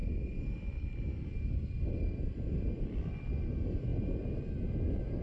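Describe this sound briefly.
Gaui X5 electric RC helicopter in flight: a steady high whine from its motor and rotor drive that wavers slightly. Heavy wind buffets the microphone and is the loudest sound.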